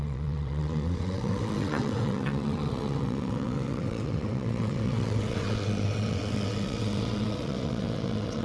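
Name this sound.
excavator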